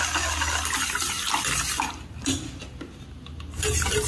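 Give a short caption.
Wire balloon whisk beating flour into orange juice in a stainless steel saucepan.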